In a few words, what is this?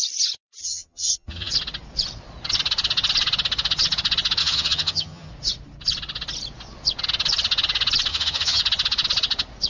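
house sparrow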